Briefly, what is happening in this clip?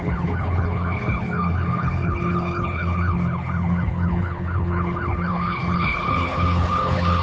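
Emergency vehicle sirens.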